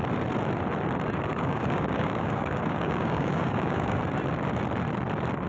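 Loud, steady wind rush over the microphone of a selfie-held phone while riding a motorcycle, with the bike's engine and road noise mixed underneath.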